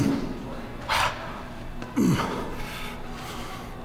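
A man's strained grunts and forceful breaths while pressing heavy dumbbells close to failure. There is a falling grunt at the start, a sharp exhale about a second in, and another falling grunt just after two seconds.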